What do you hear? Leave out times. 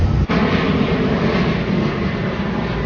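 Jet airliner engines rumbling overhead.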